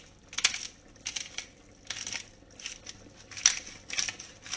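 Hand-held black pepper grinder being twisted over a pan, grinding peppercorns in a series of short, gritty crunches about twice a second.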